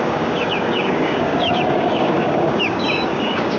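Birds calling in many short, falling chirps over a steady rushing noise of water, which swells a little in the middle.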